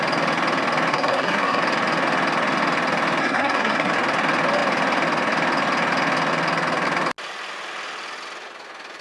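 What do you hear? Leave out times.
Truck engine running steadily, powering the truck-mounted crane that holds the statue on its straps.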